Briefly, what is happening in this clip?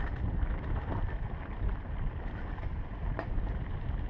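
Wind buffeting and rumble on a chest-mounted action camera as a mountain bike rolls along a dirt singletrack, with tyre noise and rattling from the bike.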